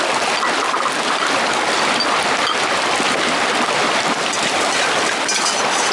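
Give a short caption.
Mountain stream running over rocks: a steady rushing water noise, with a few brief light clinks of a metal ladle on the wok and plate.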